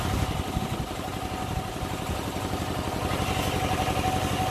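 An engine idling steadily, a rapid even chugging with a thin steady whine above it.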